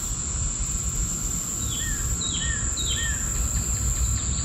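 Summer outdoor ambience: a steady high insect drone over a low wind rumble, with a bird giving three short, falling chirps about two to three seconds in.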